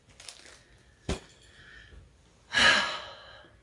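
A sharp click about a second in, then a breathy sigh near the end that fades out.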